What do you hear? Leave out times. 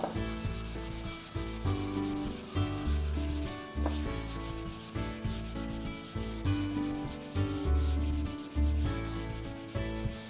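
Hand-sanding a shina (linden) plywood panel with 320-grit sandpaper, rubbing back and forth along the grain in a continuous scratchy hiss. The paper is smoothing down a dried first coat of sanding sealer before the next coat of urethane finish.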